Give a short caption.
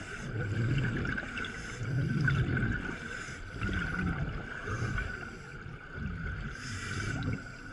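Scuba diver breathing through a regulator underwater.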